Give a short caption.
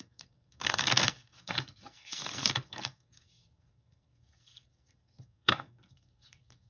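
A deck of oracle cards shuffled by hand in several short bursts, with quiet pauses between them.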